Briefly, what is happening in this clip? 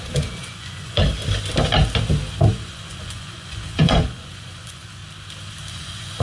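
Pancake batter sizzling steadily in a frying pan on a gas hob.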